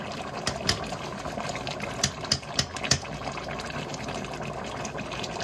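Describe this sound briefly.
Thick stew gravy bubbling steadily in a large pot as it cooks down and thickens.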